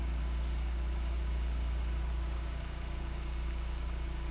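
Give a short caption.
Car engine idling steadily during a battery tester's charging-system load test.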